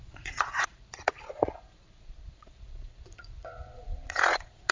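Thick, wet masala paste squelching in a stone grinding mortar (aattukkal) as the stone pestle is worked and lifted out and the paste is scooped with a ladle: short, sticky squishes and soft knocks. A brief faint tone sounds a little before the four-second mark.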